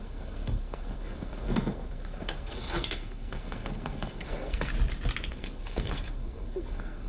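Scattered light clicks and taps of small objects being handled on a tabletop, with a louder knock about one and a half seconds in.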